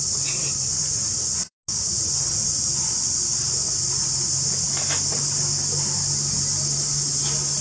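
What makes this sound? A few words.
insects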